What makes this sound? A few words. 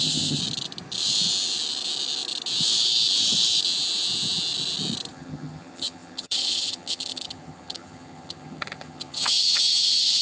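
cicada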